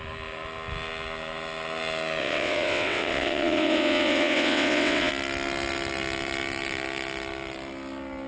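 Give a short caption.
Glow engine of a radio-controlled Extra 260 aerobatic plane, a YS 120 on a straight pipe, flying passes overhead.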